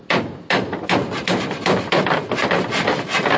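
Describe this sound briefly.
Hammer driving nails into wooden floorboards: runs of quick blows, with a couple of short pauses.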